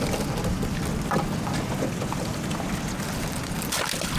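Steady wind and water noise on an open boat, with one sharp knock about a second in. Near the end comes a quick burst of rattling as the wire crab trap is shaken to dump the old bait fish overboard.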